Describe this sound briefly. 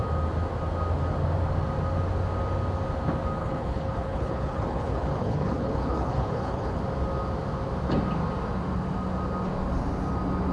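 A de Havilland Canada DHC-4A Caribou's two Pratt & Whitney R-2000 radial piston engines and propellers droning steadily on approach, with a constant high tone over a low hum.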